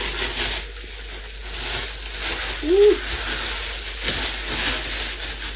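Thin plastic wrapping crinkling and rustling in uneven waves as balls of starch fufu are peeled out of it, with a few small clicks. About two and a half seconds in, a short hummed voice sound rises and falls.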